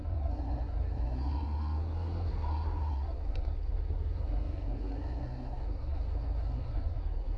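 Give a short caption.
BMW R1200 GS boxer-twin engine running under way over sand and mud, with a steady low rumble.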